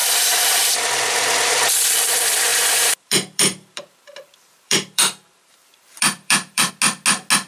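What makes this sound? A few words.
belt sander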